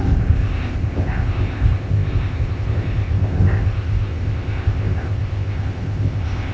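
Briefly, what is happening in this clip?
Cabin noise of a Class 399 tram-train running along the line: a steady low rumble, with a couple of faint clicks.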